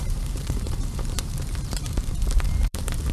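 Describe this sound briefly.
Lit fuse burning: a steady sizzling hiss with irregular sharp crackles.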